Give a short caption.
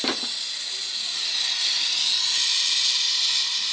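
Gas brazing torch hissing steadily while brazing a copper discharge pipe onto a refrigerator compressor.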